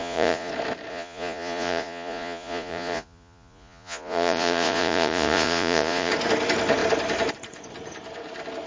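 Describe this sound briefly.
A pencil scratching on a wooden handle scale, marking it through the holes in a machete tang.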